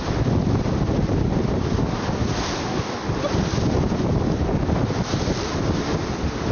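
Wind buffeting the microphone on a boat under way, over the rush and splash of sea water, with gusts swelling at about two and a half and five and a half seconds in.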